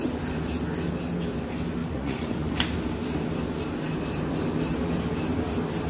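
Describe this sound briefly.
Wooden rolling pin rolling out a dal-stuffed paratha on a marble rolling board: a steady rubbing and scraping of dough under the pin.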